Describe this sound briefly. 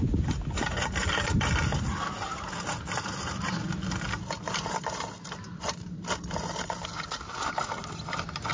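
Hand-cranked rotary drum grater being turned, walnuts rasping against the metal drum in a run of quick scrapes and clicks.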